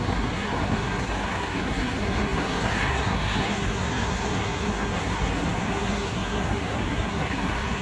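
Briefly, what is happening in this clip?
Steady highway traffic.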